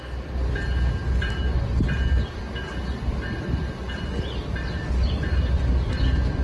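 Low rumble from a train still far down the line, mixed with wind, under a faint high chiming tone that repeats about once or twice a second, with a few short chirps near the end.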